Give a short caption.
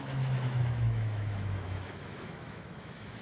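Four-engine turboprop transport plane making a low pass overhead.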